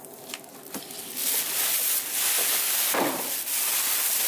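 Thin plastic bag rustling and crinkling as it is pulled down off a generator, with a few light clicks at first and the crinkling loud and dense from about one and a half seconds in.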